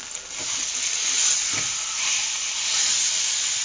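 Sirloin steak sizzling in oil in a frying pan as it is flipped with a metal spatula. The sizzle dips as the steak is lifted, then grows louder about a second in once the steak is laid back down on its unseared side, with a few light spatula scrapes on the pan.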